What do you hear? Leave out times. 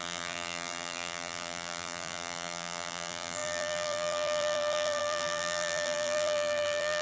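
Four-spindle CNC router running.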